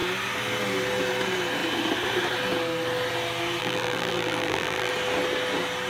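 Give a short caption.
Bissell CleanView II bagless upright vacuum cleaner running steadily while pushed over a tile floor: a constant motor whine with a lower hum that wavers slightly in pitch.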